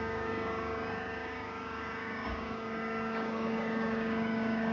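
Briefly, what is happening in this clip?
Hydraulic cotton seed baler's motor and pump running with a steady, even hum.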